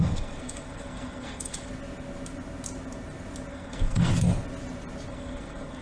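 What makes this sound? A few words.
handling noise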